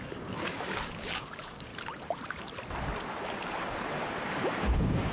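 Water splashing around a sea kayak on the ocean: a run of small splashes and drips, then a rising rush of wind and surf with a loud low buffet near the end.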